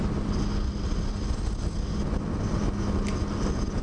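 Yamaha MT-09 Tracer's three-cylinder engine running steadily at cruising speed, with wind rushing over the camera microphone.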